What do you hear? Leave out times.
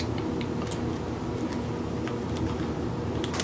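Small, irregular metal clicks and taps as a tiny nut, spring and pawl pin are worked by hand into a metal shaper's ram with a small tool, over a steady low hum.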